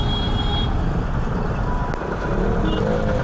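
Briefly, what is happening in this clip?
Motorcycle riding along a highway: a steady mix of engine and wind noise.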